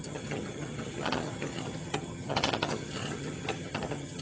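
Treadle spinning wheel running: the wheel, flyer and bobbin turn with a low steady hum and irregular light clicks and knocks from the wooden mechanism.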